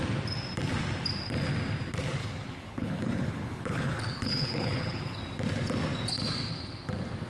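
Basketball dribbled on a hardwood gym floor, about two bounces a second, each bounce echoing in the big hall. Sneakers squeak briefly on the floor between bounces as the player changes direction.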